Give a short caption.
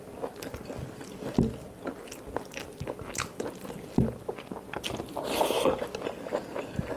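Close-miked eating sounds: a person chewing and crunching mouthfuls of rice and curry, with many short sharp mouth clicks and smacks, a few of them louder.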